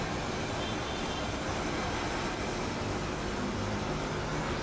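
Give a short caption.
Oxy-fuel gas cutting torch burning with a loud, steady rushing hiss as its flame is adjusted from a yellow fuel-only flame to a blue cutting flame.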